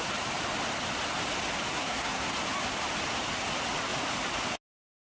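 Steady rush of the Rhine Falls pouring into churning whitewater at its base. It cuts off abruptly about four and a half seconds in.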